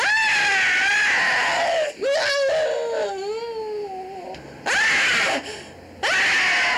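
Loud, high-pitched wailing cries, about four in a row, each rising sharply and then held for a second or two, with short breaks between them.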